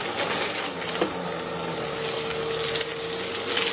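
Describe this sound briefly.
Vacuum cleaner running, its motor hum dipping in pitch and recovering several times, with crackling ticks of fine dirt and grit being sucked up.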